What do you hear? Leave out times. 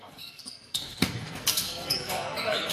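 Basketball game on a hardwood gym floor.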